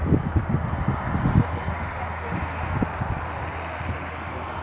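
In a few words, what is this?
microphone buffeting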